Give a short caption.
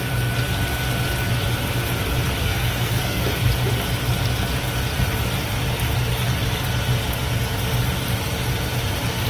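Sliced onions and peppers frying gently in oil in a nonstick pan: a steady sizzle over a steady low hum.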